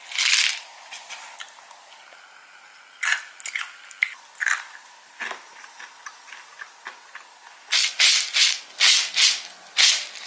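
Dry berry granola crunching: a brief rattling pour from a jar about half a second in, scattered clicks, then a string of five or six loud crunches at about three a second, and a patter of granola sprinkled into a bowl near the end.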